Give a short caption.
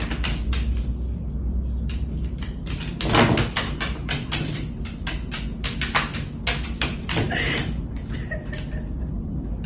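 Irregular taps and clicks of a white cockatoo's feet and beak on a hard tabletop as it walks and pecks about, with a few sharper knocks.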